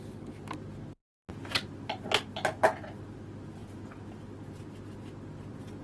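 A quick run of about five sharp clicks and taps, a few tenths of a second apart, from watercolour painting gear being handled at the easel, over a low steady hum. Just before them the sound cuts out dead for a moment.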